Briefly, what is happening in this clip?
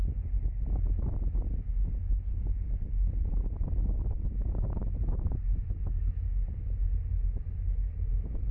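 Wind buffeting the microphone: a loud low rumble that surges unevenly in gusts.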